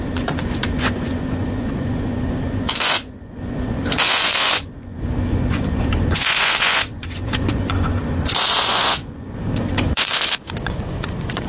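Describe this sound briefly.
Arc welding on steel, laid down in short welds.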